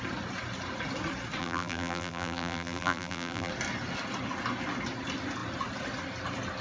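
Steady sound of water running through an aquarium's overflow drains into the sump. The owner finds the corner 1.5-inch overflow very loud and plans to rebuild its weir to quiet it.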